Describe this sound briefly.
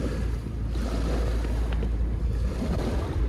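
Strong wind gusting over the microphone with a low rumble, and small waves washing in and out on a pebbly lakeshore in slow swells.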